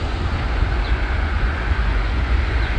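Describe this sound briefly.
Steady low rumble of wind buffeting the microphone outdoors.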